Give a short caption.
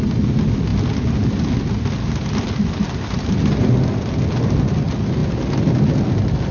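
Thunder rumbling in long, swelling rolls over steady rain.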